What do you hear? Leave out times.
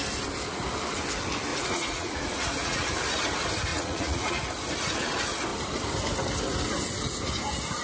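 High-pressure washer jet hissing steadily as it sprays against the metal fuel tank and engine of an old tractor, blasting off hard caked mud.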